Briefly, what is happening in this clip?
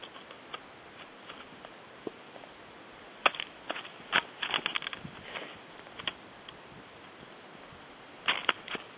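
Ski boots clicking and scraping against tech (TLT) pin binding toe pieces and the snow while stepping in. The sharp irregular clicks come in groups.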